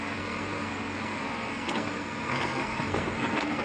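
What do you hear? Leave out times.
JCB 3DX backhoe loader's diesel engine running steadily.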